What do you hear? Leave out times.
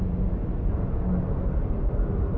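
Sci-fi sound-design ambience of a Venator-class Star Destroyer's bridge travelling through hyperspace: a steady deep rumble with a low hum.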